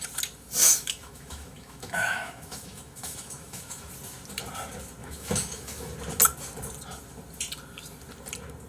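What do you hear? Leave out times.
Scattered knocks, clicks and rustling of someone moving about and handling things at a table.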